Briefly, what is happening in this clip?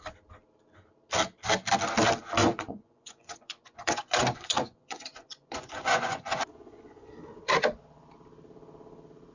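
Clear plastic blister tray of an action-figure package crinkling and crackling as it is handled, in a string of short irregular bursts with quiet gaps between them.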